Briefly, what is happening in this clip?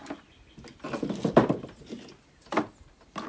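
Split hickory chunks knocking together and clattering into a plastic bucket as they are dropped in by hand.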